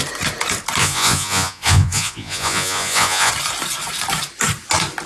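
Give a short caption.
Wire whisk beating eggs in a stainless steel bowl: a rapid, irregular clatter of the wires tapping against the steel.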